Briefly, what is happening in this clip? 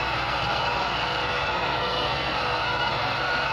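Tractor diesel engines running steadily under heavy load as a Massey Ferguson 260 pulls a fully loaded trolley, with a Belarus 510 running alongside.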